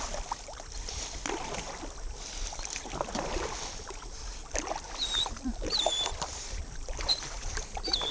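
Canoe moving on a pond: paddle strokes and water lapping against the hull, with a low rumble underneath. A few short, high whistling chirps come about four and a half to seven seconds in.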